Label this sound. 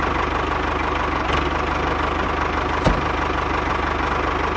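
tractor engine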